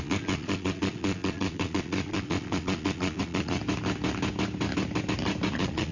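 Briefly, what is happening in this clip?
Ford modular V8 engine in a pickup truck held on its rev limiter.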